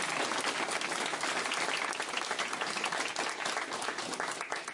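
Crowd applauding, many hands clapping together, thinning out near the end.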